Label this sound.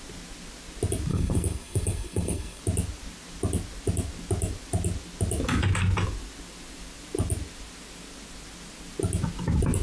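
keyboard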